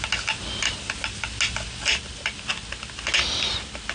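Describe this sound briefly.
Irregular light clicks and ticks of a screwdriver being turned to tighten screws in an air rifle's regulator housing, with a couple of brief rustles of handling.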